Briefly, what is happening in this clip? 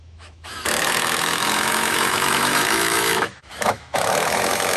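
Power drill driving screws into the sawmill's wooden frame, run in four bursts.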